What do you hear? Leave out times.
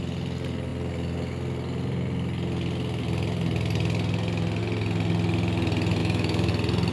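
Makita walk-behind lawn mower's Briggs & Stratton 675 series 163cc single-cylinder four-stroke engine running steadily while cutting grass, growing gradually louder as the mower comes closer.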